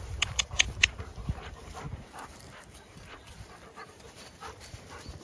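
Dogs romping on grass, with a German Shepherd panting. A short falling call comes right at the start and a quick run of sharp clicks about half a second in, then only soft footfalls on grass.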